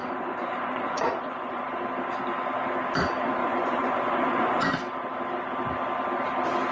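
A metal spoon clinking sharply a handful of times against a small bowl and a nonstick frying pan as flour is spooned into bacon grease for a roux, over a steady background hum.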